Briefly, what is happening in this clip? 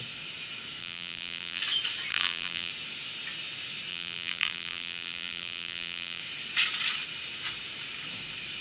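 Kerr Stuart Victory model steam locomotive's DCC sound decoder playing a standing engine's steam hiss through its small built-in speaker.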